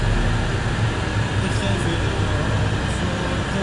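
Steady car cabin noise heard from inside a slowly moving car: a low engine and road hum with an even hiss above it.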